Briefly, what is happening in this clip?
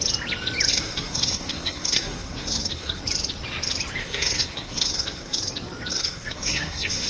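Natural chorus of birds and insects.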